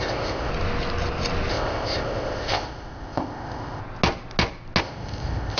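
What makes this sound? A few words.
roofing torch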